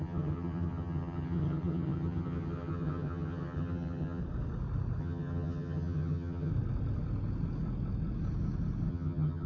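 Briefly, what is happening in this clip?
Ford F-350 pickup's engine idling steadily, a continuous low hum.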